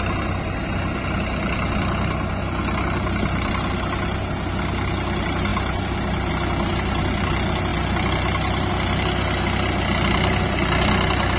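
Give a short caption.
Sonalika Sikander 47 RX 4WD tractor's diesel engine running steadily as it works through a wet paddy field, growing gradually louder as it comes closer.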